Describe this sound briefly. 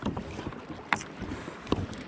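Wind rumbling on the camera microphone and water lapping against the hull of a Hobie Mirage Passport pedal kayak, with scattered small knocks and clicks, two of them sharper, from the rod and kayak being handled.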